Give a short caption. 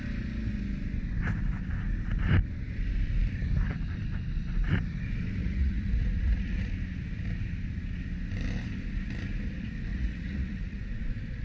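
ATV engine running steadily on a trail ride, its pitch rising and falling a little with the throttle.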